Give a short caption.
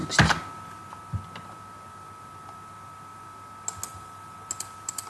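Computer keyboard and mouse clicks.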